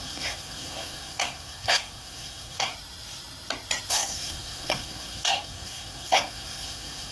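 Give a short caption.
Metal spoon scraping and clinking against the pan as it stirs and turns oily semolina, in irregular strokes and short runs of scraping.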